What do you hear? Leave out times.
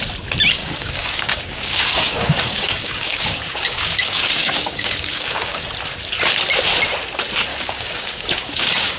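African elephants drinking and wading in a shallow waterhole: irregular splashing and sloshing of water as trunks and feet move through it.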